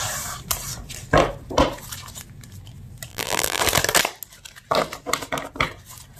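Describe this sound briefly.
A deck of tarot cards being shuffled by hand: quick flicking and riffling of cards.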